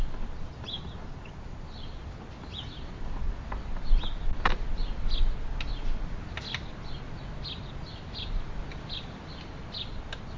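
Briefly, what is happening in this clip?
Small birds chirping over and over in short high notes, over a gusting low rumble of wind on the microphone. A few light metallic clicks come from the hand tool at work on the motorcycle's bolts.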